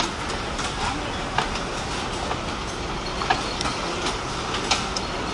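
Many tobacco-leaf processing machines running together on a factory floor: a steady mechanical clatter with sharp, irregular clacks about once a second.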